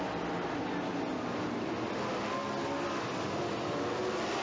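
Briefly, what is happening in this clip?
A field of 410 sprint cars racing, their 410-cubic-inch methanol-burning V8 engines running together in one loud, continuous din.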